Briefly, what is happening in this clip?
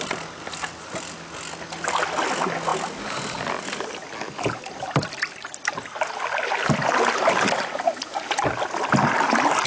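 Canoe paddling.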